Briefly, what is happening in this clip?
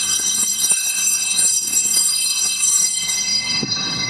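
Altar bells (Sanctus bells) shaken at the elevation of the consecrated host.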